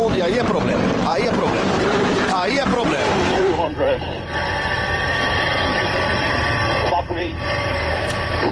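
Race commentary for the first few seconds, then in-car sound from a Skoda Fabia R5 Evo rally car on gravel, its engine running at a steady pitch.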